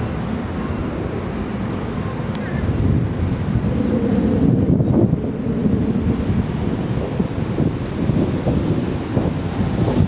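Wind rumbling on the microphone, mixed with the low rumble of a Tri-Rail commuter train passing; louder around three to five seconds in.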